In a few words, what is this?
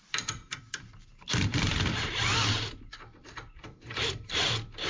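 impact wrench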